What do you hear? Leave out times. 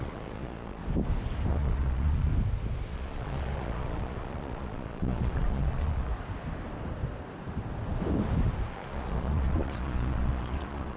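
Wind buffeting the camera's microphone in uneven gusts, over a steady wash of surf on a rocky shore, with a few short knocks.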